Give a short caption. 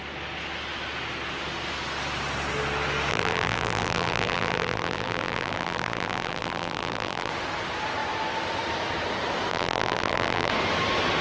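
Airbus A330-300 Rolls-Royce Trent 700 jet engines spooling up to takeoff thrust: a whine that climbs steadily in pitch over a rumble that grows louder as the airliner starts its takeoff roll.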